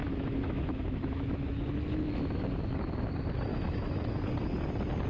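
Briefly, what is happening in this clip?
Can-Am X3 XRC Turbo side-by-side's turbocharged three-cylinder engine running under way, its pitch rising and falling several times as the throttle is opened and eased off.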